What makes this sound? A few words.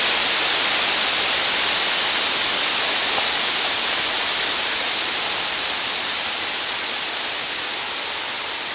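wind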